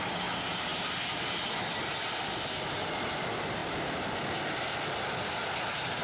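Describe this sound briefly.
Boeing 777 jet airliners on landing approach, their twin engines running loud and steady.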